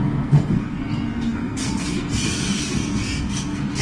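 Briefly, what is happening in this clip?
S-Bahn train of a class 143 electric locomotive and X-Wagen coaches running along the track: a steady low rumble with a rubbing hiss of wheels on rail.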